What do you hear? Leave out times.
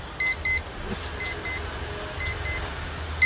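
Orpat quartz alarm clock beeping its alarm.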